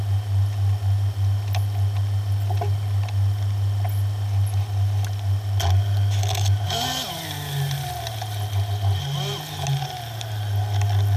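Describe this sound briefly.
A boat's motor running at a low, steady idle as the fishing boat moves away from the dock.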